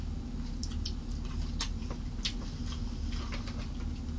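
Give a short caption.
Close-miked eating sounds of a person chewing waffle fries: scattered small crunches and wet mouth clicks over a steady low hum.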